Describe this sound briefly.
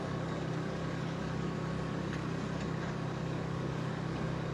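Supersplit log splitter's small gas engine being pull-started: a few short rattling strokes.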